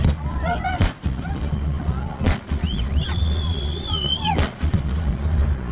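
Aerial fireworks going off: five sharp bangs of shells bursting, spaced irregularly over about five seconds, above a steady low rumble. A high steady whistle holds for about a second and a half and is cut off by the last bang.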